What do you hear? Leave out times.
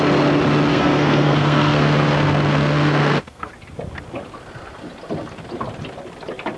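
Small boat's outboard motor running steadily at speed.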